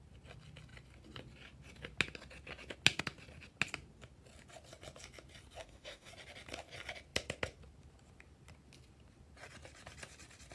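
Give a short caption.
Glossy slime being worked by hand: sticky crackling with sharp clicks, in bursts.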